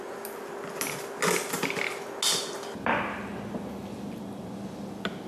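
Knife cutting chicken thighs through the bone on a wooden cutting board: a handful of faint sharp knocks and cracks, bunched in the first half, then a few isolated clicks.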